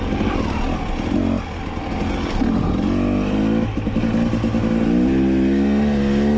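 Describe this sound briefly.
Off-road vehicle's engine running under load on a dirt trail, its pitch climbing, falling back and wavering several times as the throttle opens and closes.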